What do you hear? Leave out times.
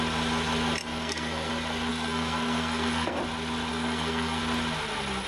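Emco Maximat V10-P metal lathe, its motor run from a variable-frequency drive. It spins up with a rising hum, runs steadily with a high thin whine above.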